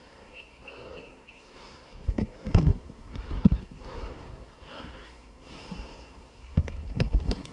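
Footsteps of a hiker walking up a grassy mountain trail: irregular steps, with the heaviest thuds about two and a half seconds in and again near the end.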